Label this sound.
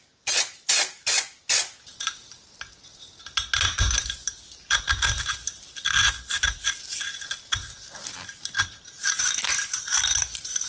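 spray can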